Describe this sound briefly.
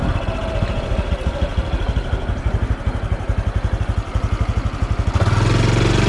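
Honda Super Cub C125's single-cylinder engine and exhaust running under way, the engine note rising and falling with the throttle.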